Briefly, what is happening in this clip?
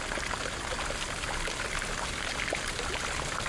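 Spring-fed nymphaeum fountain.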